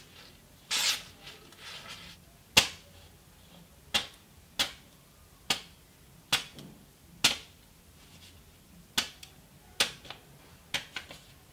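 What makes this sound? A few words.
knife cutting paper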